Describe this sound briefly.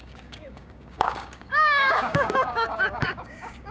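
Pickleball paddles striking a hard plastic ball and the ball bouncing on the court in a rally.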